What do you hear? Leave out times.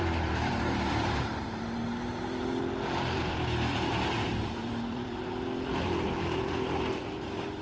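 Morbark M20R tracked drum chipper running under load.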